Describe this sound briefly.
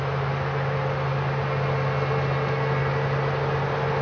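Claas Lexion 770 combine harvester with a Geringhoff corn header running steadily: a constant engine drone with a steady hum above it, growing slowly louder as the machine comes closer.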